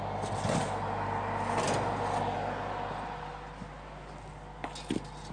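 Metal baking tray being slid out of a wall oven against its rack: a knock about half a second in and a louder clank a second later, then two light clicks near the end.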